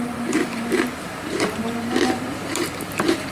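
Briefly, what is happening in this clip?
Close-up eating of ketoprak.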